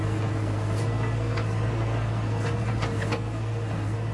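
JCB 3DX Eco backhoe loader's diesel engine running steadily, heard from inside the cab. A few sharp clanks sound around the middle as the backhoe is worked, and the engine eases slightly just after them.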